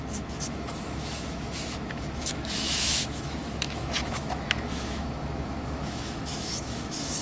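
Mechanical pencil lead scratching on paper as lines are drawn, with faint ticks and a brief louder rustle about two and a half seconds in as a hand slides across the paper, over a steady low hum.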